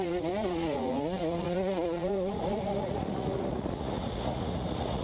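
2011 KTM 150 XC single-cylinder two-stroke dirt bike engine under way, its pitch rising and falling repeatedly as the throttle is worked; about three seconds in, the engine note gives way to a steady rushing noise.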